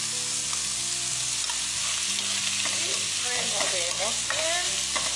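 Chopped onion frying in olive oil in a wok, sizzling steadily, as cooked penne is tipped in and stirred with a spoon. In the second half the spoon scrapes and squeaks against the pan.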